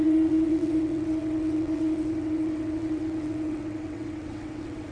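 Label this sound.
shakuhachi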